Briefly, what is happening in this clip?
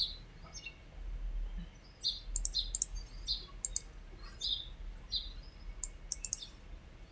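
Computer mouse buttons clicking several times, some clicks in quick pairs, with short bird chirps in the background.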